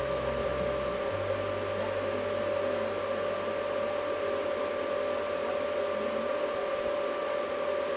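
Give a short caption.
Steady whirring hum of an electric fan or blower on the bench, with a constant whine over it.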